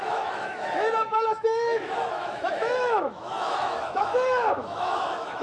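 A protest crowd chanting and shouting slogans, with a man's voice leading through a microphone. From about two and a half seconds in, loud shouted calls rise and fall about every second and a half.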